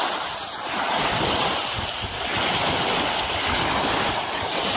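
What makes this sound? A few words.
ocean waves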